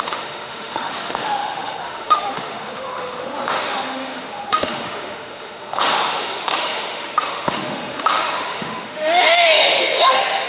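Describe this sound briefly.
Badminton rackets striking a shuttlecock in a singles rally.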